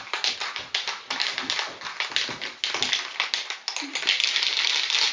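Shop towel wiping a tinted plastic boat windshield: quick irregular scuffs and taps, then a denser, steadier rubbing from about four seconds in.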